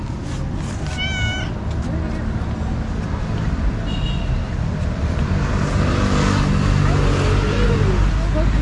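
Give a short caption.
Stray cats meowing several times.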